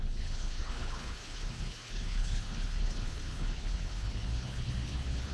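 Pressure washer running: a steady hiss of spray over a low motor hum.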